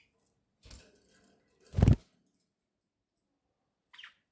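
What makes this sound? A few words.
budgie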